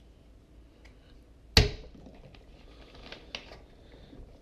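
Metal multitool pliers and a plastic soda bottle being handled while dry ice is pushed into the bottle's neck. One sharp clack comes about two seconds in, then a few lighter clicks and taps.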